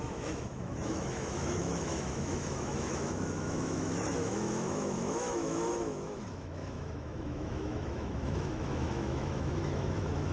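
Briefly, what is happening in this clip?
A Super Late Model dirt race car's V8 engine at full racing speed, heard from inside its own cockpit. The engine revs up and falls away again several times as the car goes around the track, with other race cars running close by.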